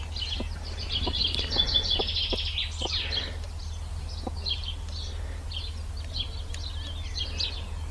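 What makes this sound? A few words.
bird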